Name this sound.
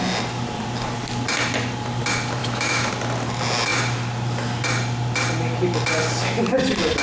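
dental pliers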